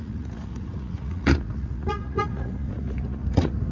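Car handling sounds over a steady low hum: a sharp knock, then two short tones in quick succession, then a second knock.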